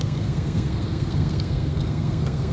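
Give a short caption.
Steady drone of a car's engine and tyres on a wet road, heard from inside the cabin with rain on the car.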